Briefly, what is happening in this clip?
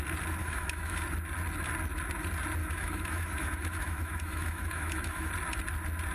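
Steady low rumble of wind and road vibration picked up by a seat-post-mounted GoPro Hero 2 on a moving bicycle.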